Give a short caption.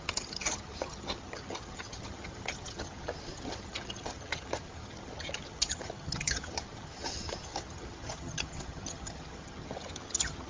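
A person eating by hand: chewing and biting mouthfuls of fried rice, corned beef and salted egg, and biting into whole okra pods, with many short crisp crunches and clicks scattered through and a few soft low thumps.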